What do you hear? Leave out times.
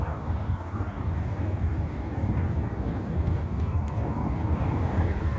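Road traffic on a busy multi-lane road: a steady rumble of passing cars.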